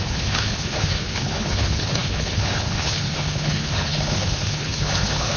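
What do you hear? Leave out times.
Hot oil sizzling as tinned tomato paste fries with onions, garlic and ginger in a pan.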